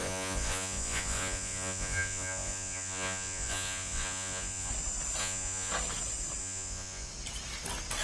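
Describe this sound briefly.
Steady high-pitched insect drone with faint scuffs and steps in loose sand.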